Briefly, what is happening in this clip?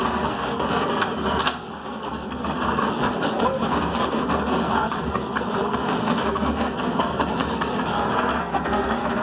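Concrete mixer running steadily, its drum turning and churning a wet lime-and-cement render mortar as sand is added.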